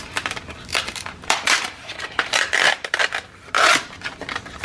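A plastic blister pack with a card backing being opened by hand: irregular crinkling and tearing bursts mixed with sharp clicks of stiff plastic.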